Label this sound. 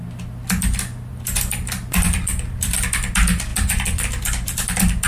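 keyboard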